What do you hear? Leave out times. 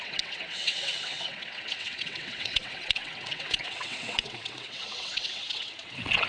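Underwater sound of scuba divers' exhaled bubbles gurgling in several bursts.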